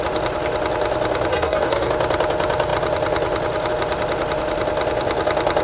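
Elna domestic sewing machine running steadily at speed, free-motion quilting: a rapid, even chatter of needle strokes with a faint steady hum.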